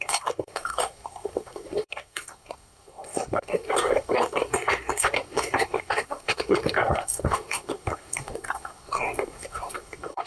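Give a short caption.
Close-miked chewing of a mouthful of rice and Korean side dishes, with moist clicking mouth sounds.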